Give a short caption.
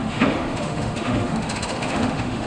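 Machinery of a fiber-cement-board painting line running: continuous conveyor and roller noise with scattered clacks and knocks.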